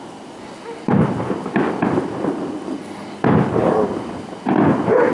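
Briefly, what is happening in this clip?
Aerial fireworks shells bursting in a steady barrage.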